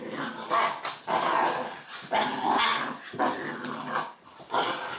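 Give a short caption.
Dogs play-growling and barking during rough play, a whippet and a saluki puppy: a string of about a dozen short, loud growls and barks in quick succession.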